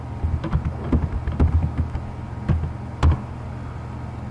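Computer keyboard typing: about a dozen quick, irregular key clicks, ending in one louder keystroke a little past three seconds in. A steady low hum runs underneath.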